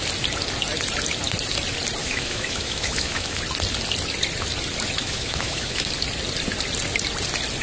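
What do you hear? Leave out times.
Rain falling on a lake's surface.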